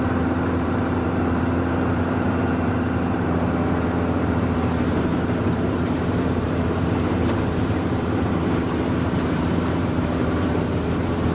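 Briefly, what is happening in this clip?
Grape harvester running steadily at work, a constant engine drone that does not change.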